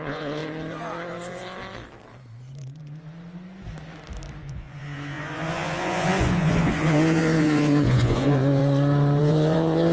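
Rally car engine at full throttle, its pitch climbing and dropping repeatedly as it works through the gears. It is fainter in the first half and gets much louder from about the middle as the car comes close.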